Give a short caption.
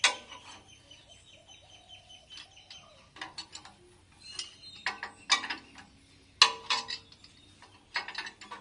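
A hand wrench working the nuts on a power tiller's metal wheel hub: irregular sharp metallic clicks and knocks, some ringing briefly, with short quicker runs of clicking.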